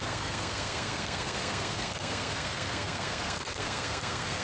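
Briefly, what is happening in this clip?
Steady, even rushing hiss with a few short ticks scattered through it.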